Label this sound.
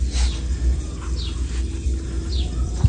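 bird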